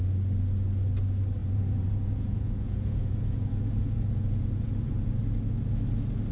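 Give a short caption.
Scania S520's V8 diesel engine running steadily as the truck drives, pulling a 48-tonne load.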